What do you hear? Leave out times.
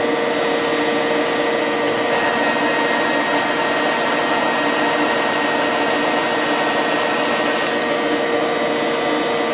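Cincinnati Milacron 220-8 centerless grinder running under power: a steady machine hum from its motors and spinning wheels, with a constant whine over it.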